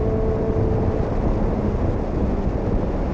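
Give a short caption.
A big motorcycle's engine pulling at highway speed, its pitch climbing slowly through each gear and stepping down at every upshift, with a few short spells where the engine note drops away. Heavy wind and road noise run underneath throughout.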